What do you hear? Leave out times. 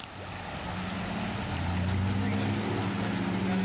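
Floodwater rushing across a street.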